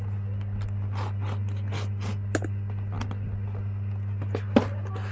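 A cardboard shipping box being handled and turned over: short scrapes and rustles of the box and its tape, with a few sharp clicks, the loudest about four and a half seconds in, over a steady low hum.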